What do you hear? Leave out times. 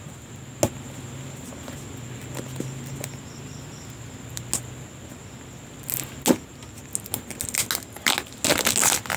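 Plastic shrink wrap being torn and crinkled off a phone box.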